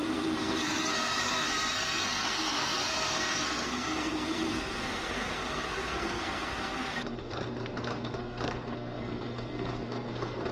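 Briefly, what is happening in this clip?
Wooden-framed band saw cutting a piece of saw-blade steel, a loud grinding hiss.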